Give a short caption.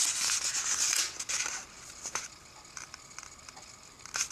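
A sheet of origami paper being folded in half and its crease pressed flat by fingers: rustling and crinkling with sharp crackles. It comes in bursts.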